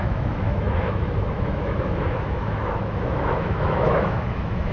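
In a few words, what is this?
ambient noise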